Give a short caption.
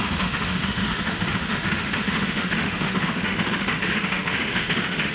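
Steam-hauled passenger coaches rolling steadily past, their wheels clicking over the rail joints.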